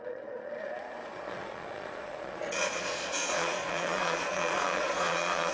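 Delta 6-inch bench grinder motor spinning up with a rising whine, then running steadily. About three seconds in, a PVC pipe is pressed against the spinning wheel and a louder rough grinding hiss sets in. It stops abruptly near the end.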